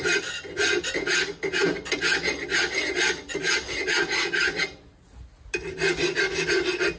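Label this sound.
file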